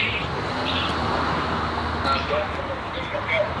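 Steady outdoor road-traffic noise with a low rumble, and faint snatches of men's voices in the background.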